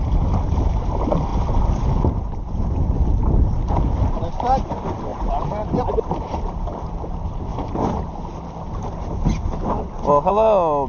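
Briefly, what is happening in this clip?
Wind buffeting the microphone and sea water slapping around small boats at close quarters.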